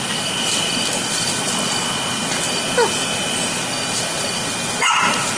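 A dog gives a short, falling whimper about two and a half seconds in and a sharp yip about four and a half seconds in, the loudest sound here, over a faint steady drone of insects.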